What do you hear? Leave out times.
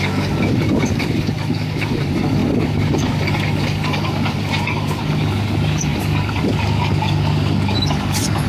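Komatsu bulldozer's diesel engine running steadily, with scattered short knocks and clanks.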